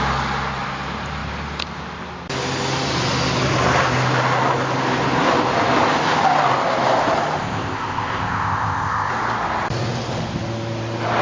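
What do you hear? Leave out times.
Ford Focus ST drifting: its tyres squeal in wavering screeches over the engine held at high revs, the sound breaking off and changing abruptly a few times.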